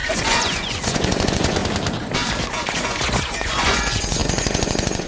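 Rapid automatic rifle fire, dense overlapping shots. It stops sharply about five seconds in.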